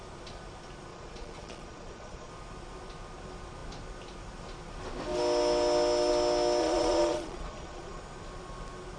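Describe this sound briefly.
SEPTA Silverliner electric multiple-unit's air horn, heard from the lead cab, sounding long, long, short, long: the standard grade-crossing signal. The train's steady running noise on the rails carries on underneath.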